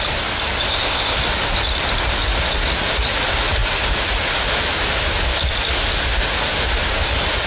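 Wind rumbling on the microphone over a steady rustling hiss of leaves, with faint high insect chirping now and then.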